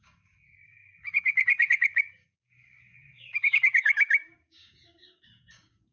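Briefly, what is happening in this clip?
Yellow-vented bulbul calling.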